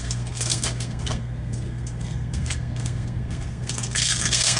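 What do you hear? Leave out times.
Foil wrappers of Topps Chrome baseball card packs being torn open and crinkled by hand, in a string of short, sharp crackles.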